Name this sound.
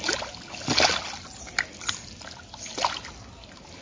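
water splashing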